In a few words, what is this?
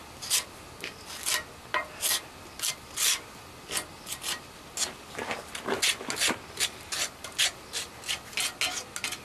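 scraping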